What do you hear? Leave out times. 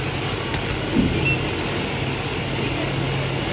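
Supermarket background noise: a steady low hum.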